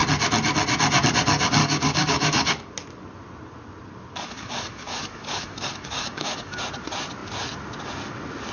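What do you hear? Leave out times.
A fine-toothed hobby saw cutting balsa wood in rapid, even back-and-forth strokes, in two loud runs with a short pause between.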